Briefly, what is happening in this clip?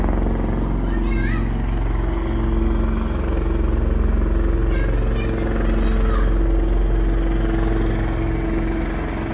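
Helicopter flying overhead: a steady drone of rotor and engine that grows louder as it comes nearer.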